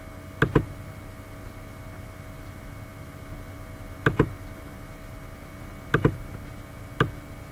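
Computer mouse clicking four times, the first three each a quick double tick, over a steady background hum.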